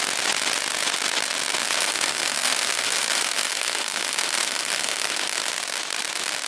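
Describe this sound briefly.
Flashing Fireworks Tutti Frutti ground fountain spraying sparks: a loud, dense hiss with rapid crackling.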